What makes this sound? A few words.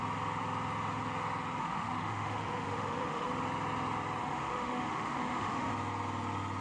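truck engine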